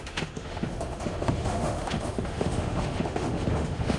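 Quick footsteps on a hard floor: a dense, irregular run of shoe clicks over a low steady room hum.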